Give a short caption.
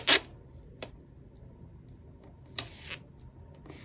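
Paper rustling as a sticker strip's backing is peeled and handled.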